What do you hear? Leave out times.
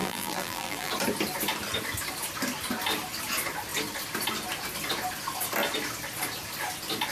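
Antique German HAC bracket clock movement ticking, with sharper irregular clicks and knocks mixed in over a light hiss.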